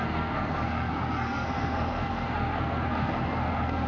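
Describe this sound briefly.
DBR-class diesel locomotive's EMD 645 V8 engine running steadily at low throttle as the locomotive rolls slowly, with a steady deep engine note and a constant higher whine.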